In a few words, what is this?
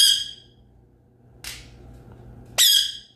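parakeet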